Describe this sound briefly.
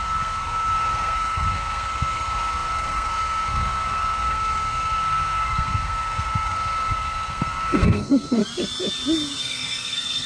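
Handheld electric hair dryer running steadily, its motor whine over the rush of air.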